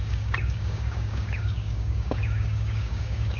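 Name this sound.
songbird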